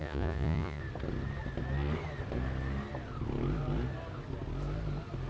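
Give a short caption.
Trials motorcycle engine revving in bursts, its pitch rising and falling.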